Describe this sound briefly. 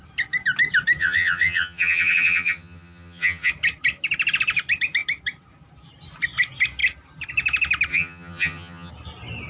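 Cingcoang babbler singing.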